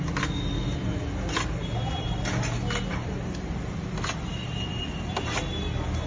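A metal spoon clinking against a steel tray several times, with a short ring after some of the strikes, as mayonnaise is scooped onto pitas. A steady low rumble of traffic or machinery runs underneath.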